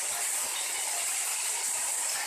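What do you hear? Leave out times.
Heavy rain pouring steadily onto wet paving stones and puddles, an even hiss of splashing drops.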